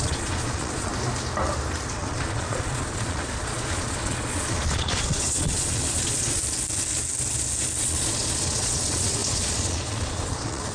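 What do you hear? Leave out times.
Sliced shallots, garlic and ginger sizzling in hot oil in a nonstick wok as they are stirred, with a few light clicks of the spatula in the pan.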